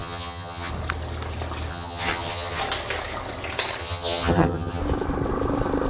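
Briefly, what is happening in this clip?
Thick chicken curry simmering and bubbling in a kadai over a gas flame.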